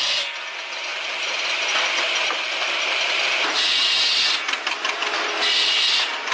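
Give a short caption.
Tractor-driven circular saw on a flat belt cutting firewood logs.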